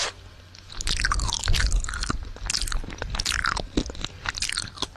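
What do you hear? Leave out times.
Ear-licking ASMR mouth sounds: wet licks, smacks and tongue clicks.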